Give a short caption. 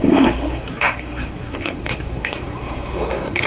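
Small translucent plastic sealing bags crinkling and rustling as they are handled, with several sharp clicks and taps scattered through.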